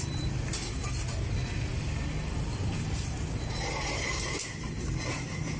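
Busy street ambience: a steady low hum of vehicle traffic, with a few light clinks.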